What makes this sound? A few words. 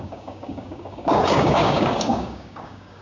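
bowling ball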